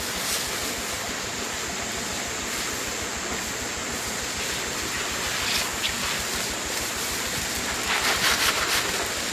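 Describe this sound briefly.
Dry rice straw rustling and faint crackling of grain as harvested rice stalks are threshed, trodden and rubbed over a woven bamboo tray, over a steady outdoor hiss.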